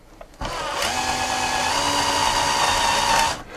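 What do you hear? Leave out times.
Power drill boring a shallow hole into a wooden beam.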